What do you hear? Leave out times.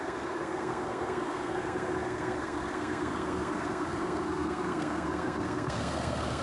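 Minibus engine idling with a steady hum.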